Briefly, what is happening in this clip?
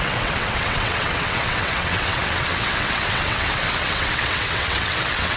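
Steady, even rushing noise with a low hum beneath it and no distinct events.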